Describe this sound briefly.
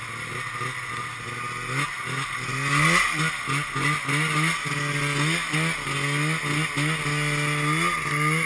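Snowmobile engine revving up and down as the sled rides through snow.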